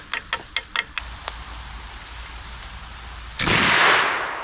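Flintlock muzzleloading rifle firing once, about three and a half seconds in: a sudden sharp crack that fades away over about a second. Before it, a run of faint, evenly spaced ticks in the first second and a half.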